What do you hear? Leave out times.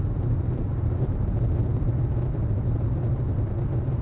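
A steady low rumble with a faint hiss above it, unchanging in level throughout.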